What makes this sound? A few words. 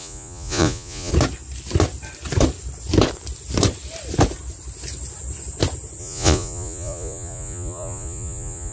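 knocks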